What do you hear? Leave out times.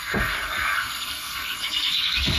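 Birds chirping and singing in repeated short phrases, played through a television's speakers from a bird video. A few soft low thumps come in between.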